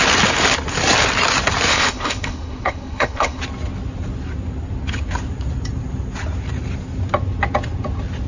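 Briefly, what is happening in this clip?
Hands-on workshop noises.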